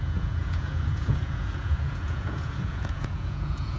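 Tram rolling along its track, heard from inside the rear of the car: a steady low rumble with a few faint clicks.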